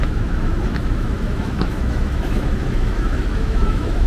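City street ambience: a steady low rumble of road traffic, with a few faint clicks and people's voices in the background.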